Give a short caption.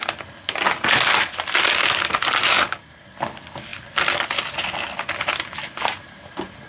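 Plastic instant-ramen packets crinkling and rustling in bursts as they are handled and torn open, with scattered light clicks and taps in between.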